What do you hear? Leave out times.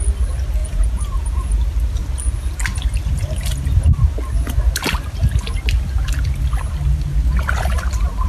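Shallow pond water sloshing and trickling as people wade and work their hands in it, with scattered small splashes and sharp clicks over a steady low rumble.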